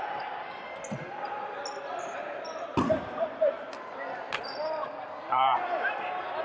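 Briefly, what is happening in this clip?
Dodgeballs slapping and bouncing on a hardwood gym floor in a large echoing hall, with a few sharp impacts.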